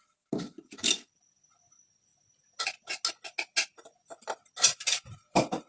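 Two knocks near the start, then a wooden spoon stirring black sesame into soy milk in a stainless steel pot, knocking and scraping against the pot's side in a rapid run of ticks, about five a second.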